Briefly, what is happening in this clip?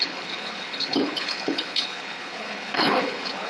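Light metallic clinks and taps of a steel tool against the aluminium body of a VE diesel injection pump as the vane-pump housing is turned into line with its locating holes. Irregular.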